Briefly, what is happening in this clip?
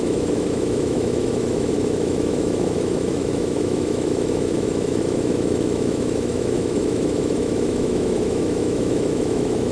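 Domestic cat purring steadily and continuously.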